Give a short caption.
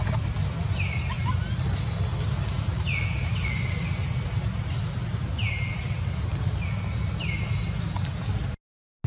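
Outdoor ambience.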